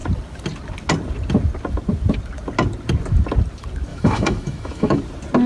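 Hand-pulled pontoon cable ferry being hauled in by its rope: irregular knocks and clicks with water lapping, and a brief humming tone near the end.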